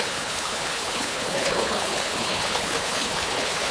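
Steady splashing of several water polo players swimming front crawl in an indoor pool.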